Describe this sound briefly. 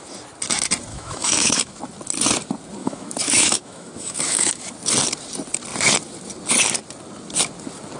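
A freshwater mussel shell sawing through a black raspberry cane.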